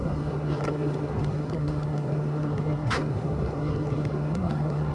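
Steady low drone of a passenger ferry's engines holding one deep hum, with a brief sharp click about three seconds in.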